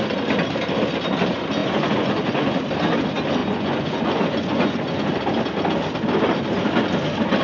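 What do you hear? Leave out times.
Vintage steam road roller running along a road, its steam engine working steadily, growing louder as it approaches and passes.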